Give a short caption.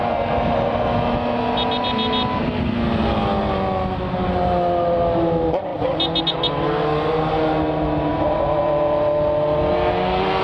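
Yamaha FZ6's 600 cc inline-four engine heard from the rider's seat at highway speed. The engine note rises and falls as the bike accelerates and eases off in traffic.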